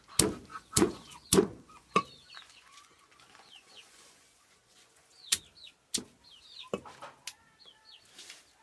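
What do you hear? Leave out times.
Green jocotes being pounded with a stone hand pestle on a stone grinding slab.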